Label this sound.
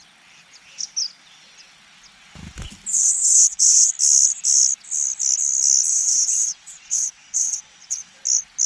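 insect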